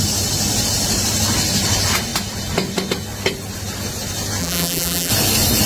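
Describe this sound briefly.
Aluminium kadhai spinning on a lathe while a hand-held cutting tool shaves its surface, a steady high metal-cutting hiss.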